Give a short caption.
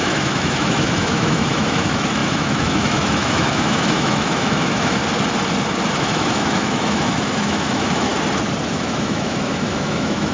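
Claas Lexion 7500 Terra Trac combine harvester threshing soybeans, its engine and threshing machinery running steadily under load.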